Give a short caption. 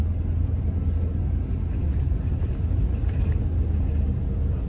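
Steady low engine rumble and road noise inside a moving bus's cabin.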